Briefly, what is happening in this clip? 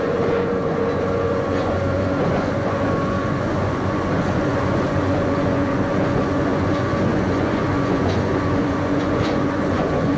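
Eizan Electric Railway train with nose-suspended (tsurikake) traction motors running.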